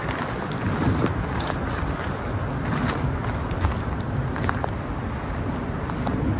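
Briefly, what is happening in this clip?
Strong wind gusting through the trees and buffeting the microphone.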